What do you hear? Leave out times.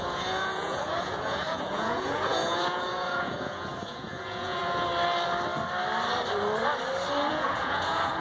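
Drift cars' engines revving hard, the pitch rising and falling again and again as the drivers work the throttle through a sliding corner, over tyre squeal.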